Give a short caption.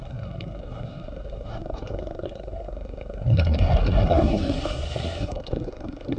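Underwater sound of a diver breathing through a regulator.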